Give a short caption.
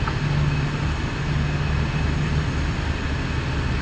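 Steady low rumble of fire truck engines running.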